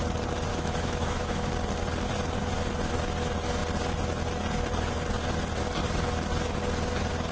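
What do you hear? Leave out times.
A steady mechanical hum: a constant low drone under an even hiss, with two faint steady tones, unchanging throughout.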